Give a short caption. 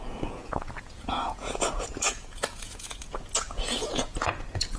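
Close-up eating sounds of beef bone marrow: chewing the tendon on the bone and sucking marrow from the bone end, with many sharp mouth clicks and a few louder bursts.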